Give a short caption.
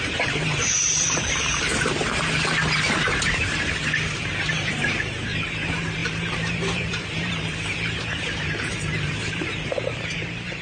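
A large flock of chickens clucking and calling together in a continuous chorus, with a few louder calls standing out now and then. A steady low hum runs underneath.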